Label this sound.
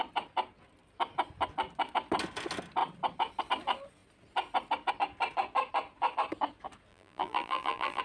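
chicken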